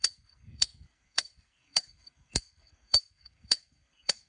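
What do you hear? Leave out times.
Hand hammer striking a steel chisel held against a rock boulder to cut the stone.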